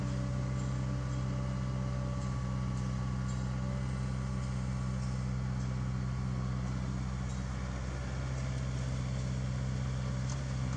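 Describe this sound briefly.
Diesel engine of a CAT 305.5E2 mini excavator running steadily at constant speed while it works its hydraulics loading soil into a dump truck.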